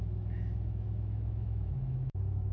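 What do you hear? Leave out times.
Steady low rumble of a pickup truck driving on the highway, heard from inside the cab.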